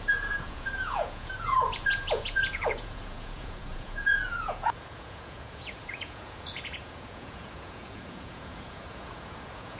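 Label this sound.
bird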